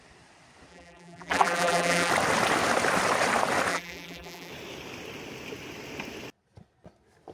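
Small rocky stream rushing and splashing over stones. It comes in loud and close about one and a half seconds in, continues more softly after a cut, and stops abruptly near the end, leaving a few faint taps.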